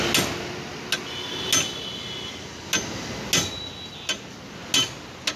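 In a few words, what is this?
metal tapping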